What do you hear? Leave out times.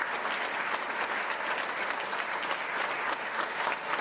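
Large audience applauding, many hands clapping at once in a dense, steady mass of claps.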